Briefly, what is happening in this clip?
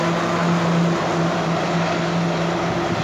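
Twin-engine turboprop airliner's engines and propellers running as it turns at the top of the runway.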